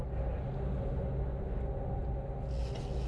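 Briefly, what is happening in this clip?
Sportfishing boat's inboard engines running steadily under way: a loud, even low drone with a steady higher whine over it.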